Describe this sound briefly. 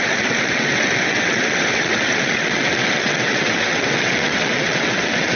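River water rushing over rocks in shallow rapids, a steady rush of white water.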